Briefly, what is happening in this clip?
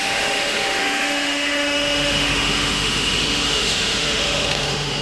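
Fuel-injected Ford 390 V8 in a vintage Ford pickup running steadily as the truck pulls away and drives slowly past.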